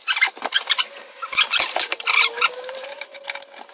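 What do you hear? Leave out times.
Copper pipe and brass fittings being handled and fitted: a string of sharp metallic clinks and knocks.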